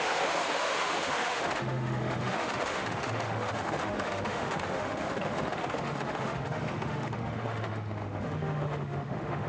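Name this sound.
truck engine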